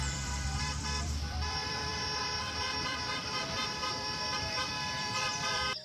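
School buses' diesel engines running and tyres hissing on a wet road as the buses pull out. A heavy low rumble eases about one and a half seconds in, and the sound cuts off abruptly just before the end.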